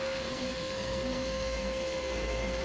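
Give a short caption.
Electric drill running steadily with a cobalt bit boring into a seized steel bolt, its motor giving a steady whine that holds one pitch.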